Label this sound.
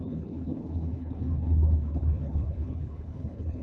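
car interior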